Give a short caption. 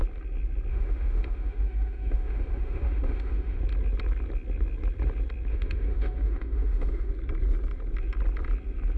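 Mountain bike riding fast down a dirt trail, heard through a handlebar-mounted camera: a steady heavy rumble of wind and tyre noise on the microphone, with frequent sharp clicks and rattles as the bike goes over bumps.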